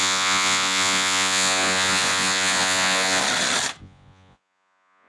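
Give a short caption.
High-pressure washer jet blasting a wooden pallet.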